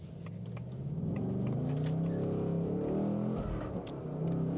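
2024 Mustang Dark Horse's 5.0-litre Coyote V8 and exhaust, heard from inside the cabin, accelerating hard out of a corner, the note climbing in pitch. It eases off briefly about four seconds in, then pulls again.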